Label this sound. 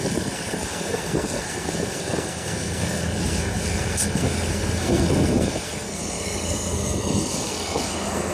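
combine harvester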